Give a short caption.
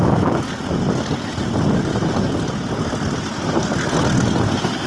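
Train running as it pulls away, a steady rough noise that swells and dips, with faint thin high tones a couple of times early on.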